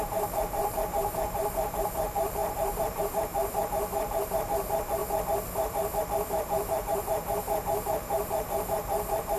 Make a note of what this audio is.
Computer - Desktop - CD - Search
CD drive on computer struggles to read CD data. Tracking mechanism can be heard constantly moving backwards and forwards.
cd-head, cdrom, cd-rom, cd, pc, cd-search, desktop, computer